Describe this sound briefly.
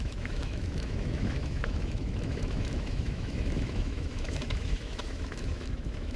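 Wind buffeting an action camera's microphone, over the rumble and rattle of a mountain bike riding fast on a dirt singletrack, with scattered clicks from the trail.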